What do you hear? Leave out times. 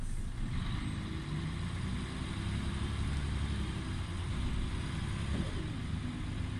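Volvo B10BLE bus's six-cylinder diesel engine running, heard from inside the saloon while the bus is under way.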